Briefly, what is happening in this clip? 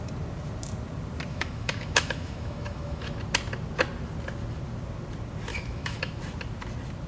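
Light, irregular clicks and ticks of a hex key working the small bolts out of a motorcycle's plastic side body panel.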